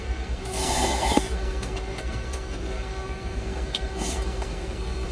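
Slurping up instant cup udon noodles: one long slurp about a second in and a shorter one around four seconds in, over a steady low hum.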